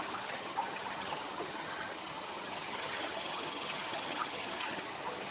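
Steady high-pitched hiss of outdoor background noise, of the kind made by insects chirring or water trickling, with a few faint ticks.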